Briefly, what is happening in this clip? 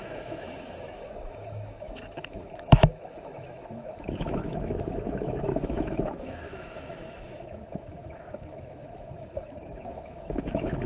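Scuba regulator breathing underwater, about four breaths. Each is a short hissing inhale.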